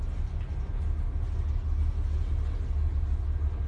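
Deep, steady rumble of wind and heavy seas aboard a tanker ploughing through a storm, wavering in strength throughout.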